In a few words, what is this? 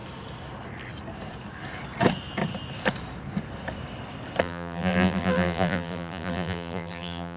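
duck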